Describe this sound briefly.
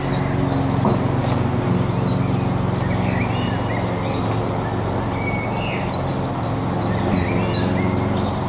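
Songbirds chirping and calling in short, scattered notes, with quick ticking trills higher up, over a steady low drone.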